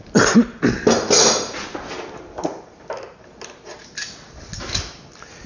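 Shop handling noise: a series of separate knocks and metallic clatter as a clamp is taken off a wooden table frame and the frame is shifted on the workbench. The knocks are loudest and most frequent in the first second and a half, then come more sparsely.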